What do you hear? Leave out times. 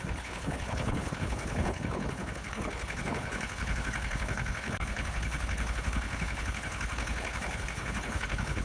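Vintage stationary engine running steadily with a deep, continuous rumble, turning a long flat drive belt to belt-driven machinery.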